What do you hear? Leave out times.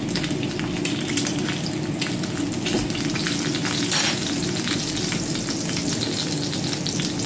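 Eggs frying in hot oil in a frying pan, a steady sizzle, with occasional sharp clinks of metal utensils against the pan and plate.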